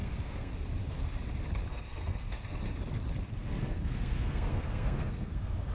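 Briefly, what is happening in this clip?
Wind buffeting a helmet-mounted GoPro's microphone during a fast mountain-bike descent on a dirt trail, a dense low rumble mixed with tyre and trail noise. It grows louder as the bike picks up speed.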